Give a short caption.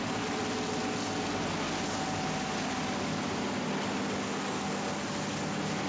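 Lobster boat's engine running steadily under way, with the rush of water spraying off the hull over it.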